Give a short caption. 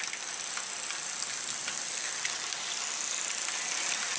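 HO scale model passenger train, an E8 diesel model pulling coaches, rolling along the track with a steady rattle and many small clicks from wheels over rail joints.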